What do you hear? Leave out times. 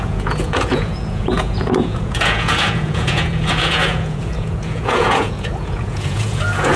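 Knocks and short scrapes of a metal basin and a plastic tub being handled and set down on a concrete floor, over a steady low hum.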